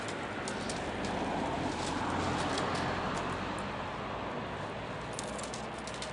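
Dry reed canes crackling and ticking as they are bent and woven into a basket, over a broad rushing background noise that swells for a few seconds and fades again.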